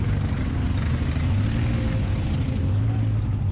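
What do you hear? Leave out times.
Off-road vehicle engine running steadily while riding, with a few small rises and falls in engine pitch over the rumble of the ride.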